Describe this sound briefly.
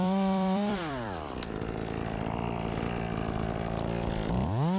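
Chainsaw idling.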